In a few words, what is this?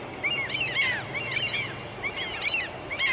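bird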